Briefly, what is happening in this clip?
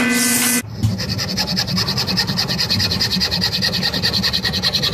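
Wood lathe running with sandpaper held against the spinning wood blank: a steady motor hum under a rubbing hiss.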